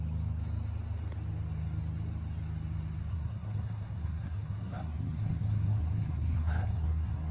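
Crickets chirping in an even rhythm, about three chirps a second, over a steady low hum. Two brief higher calls come in past the middle.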